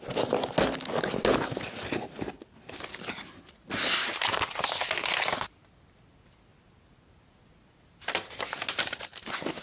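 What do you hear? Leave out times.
Cardboard box and paper being handled: a box flap opened, a paper insert pulled out and a folded sheet unfolded, giving irregular bursts of rustling, scraping and crinkling with short pauses between them.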